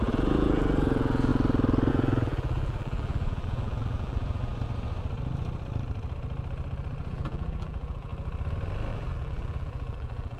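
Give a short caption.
KTM 390 Adventure's single-cylinder engine running at low revs as the motorcycle picks its way slowly over rough trail.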